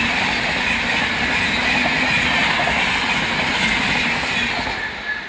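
Rajdhani Express LHB passenger coaches running past at speed close by: a loud, steady rush of wheels on rail with some clickety-clack. It fades near the end as the last coach goes by.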